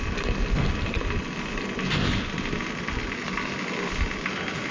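Sugared fruit jelly bubbling at a boil in a metal pot while a wooden spoon stirs it, with one brief louder swish about two seconds in.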